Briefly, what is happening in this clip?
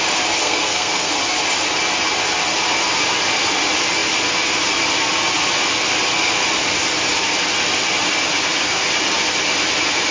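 Band sawmill running, its band blade cutting lengthwise through a long, dry hardwood log, a loud, steady sawing noise.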